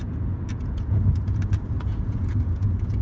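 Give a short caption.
Steady low road rumble inside a moving car's cabin, with many short, sharp clicks and crackles from a clear plastic cube package being handled and pried open.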